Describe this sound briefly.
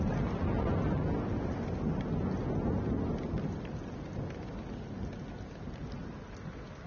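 Heavy rain falling steadily on a city street with rolling thunder.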